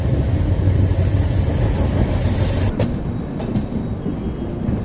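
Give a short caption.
Passenger train running at speed, with a steady rush of wheel and rail noise.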